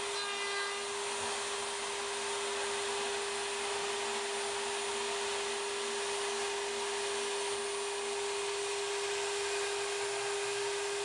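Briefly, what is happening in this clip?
Milwaukee router working as a DIY CNC machine's spindle.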